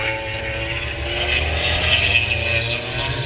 Silverstone Circuit, Towcester, UK - british motorcycle grand prix 2013 ...
motogp fp1 2013 ...